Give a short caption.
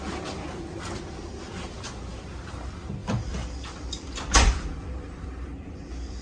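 A door knocking shut.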